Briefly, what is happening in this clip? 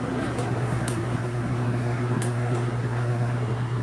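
Dover dry-type hydraulic elevator's pump motor running with a steady low hum while the car rises, with a few clicks along the way.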